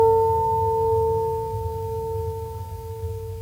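The last plucked pipa note of a piece ringing out: one faint low tone with a weaker overtone above it, slowly fading away.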